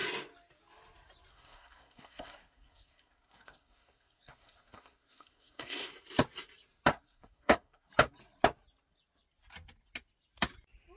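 Wooden boards being struck: a clattering knock just after the start, then a run of five sharp blows about half a second apart, and one more near the end.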